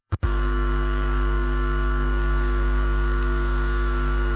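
Steady electrical mains hum in the audio feed, with a brief cut to total silence just after the start.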